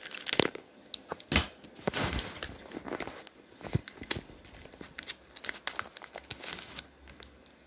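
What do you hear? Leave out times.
Foil wrapper of a Pokémon trading card booster pack being torn open and crinkled, in irregular bursts of tearing and rustling.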